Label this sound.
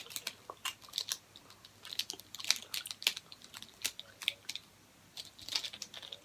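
Rubik's Snake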